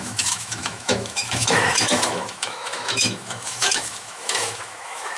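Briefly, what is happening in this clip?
Irregular small clicks, taps and scrapes from hands working the aluminum pilot tubing and fittings on a boiler's gas valve.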